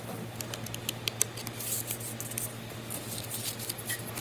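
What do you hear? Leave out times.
Light clicks, taps and rustles of hands handling a metal nail-stamping plate and a cardboard product box.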